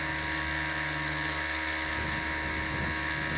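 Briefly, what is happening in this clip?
Small RC helicopter (T 250) running at a steady speed, heard from a camera mounted on the helicopter itself: a steady high-pitched motor and gear whine over a low rotor hum.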